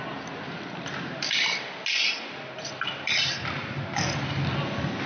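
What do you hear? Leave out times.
Inline hockey sticks clacking against the puck and the rink floor: about seven sharp, separate knocks over a low background murmur from the rink.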